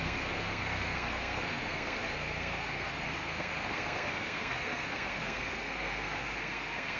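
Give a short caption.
Heavy rain pouring down: a steady, dense hiss.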